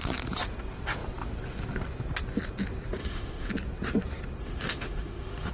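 Light bulbs being unscrewed from their sockets on a string of tent lights: scattered small clicks and faint squeaks of handling, with one sharper click about five seconds in.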